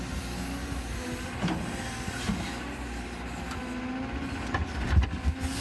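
Cat 314 excavator digging in rocky ground: its diesel engine and hydraulics run steadily, with the bucket knocking and scraping on rock, the sharpest knocks about four and a half seconds in and near the end.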